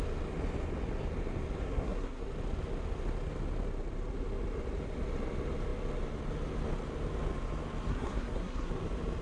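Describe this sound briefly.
Yamaha Tracer 9 GT's three-cylinder engine running at steady road speed under heavy wind rush on the camera microphone.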